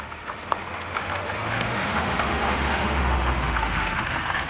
Sound effects > Vehicles
a combustionengine car driving by